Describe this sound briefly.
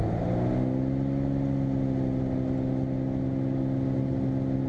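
Light aircraft's piston engine and propeller, heard from outside on the wing.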